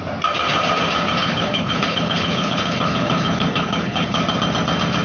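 Hydraulic excavator working during demolition: its diesel engine runs under load with a steady high whine, which rises suddenly about half a second in and then holds.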